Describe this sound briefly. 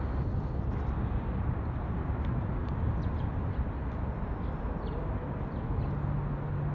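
Steady city traffic noise.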